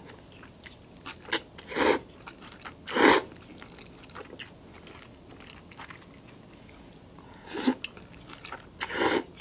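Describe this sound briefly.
Close-miked mouth sounds of eating aburasoba noodles.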